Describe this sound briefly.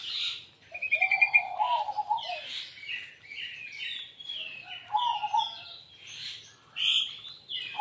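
A chorus of caged songbirds chirping and singing over one another.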